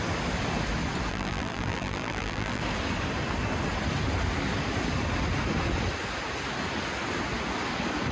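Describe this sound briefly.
City street traffic, cars driving past, with wind rumbling on the microphone.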